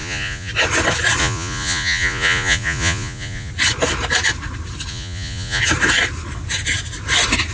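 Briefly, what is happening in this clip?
Small scissors snipping through thin cardstock in short, irregular cuts while fussy-cutting small stamped shapes; faint overall.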